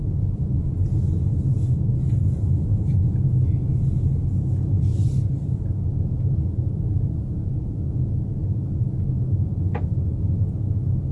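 Steady low rumble of a car's tyre and engine noise heard from inside the cabin while driving along a paved road.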